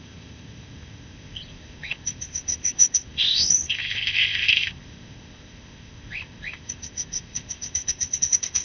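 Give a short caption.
Canary singing: long rolling trills and quick strings of high repeated notes.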